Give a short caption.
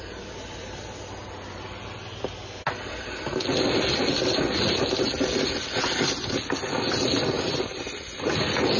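Industrial gutter vacuum running with a steady rushing hiss as its wand sucks debris out of a roof gutter.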